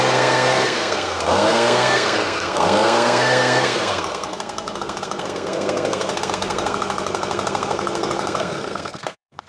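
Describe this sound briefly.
Echo PB-250 leaf blower's small two-stroke engine running after a carburettor rebuild and new fuel lines and primer bulb. The throttle is blipped up and down again and again.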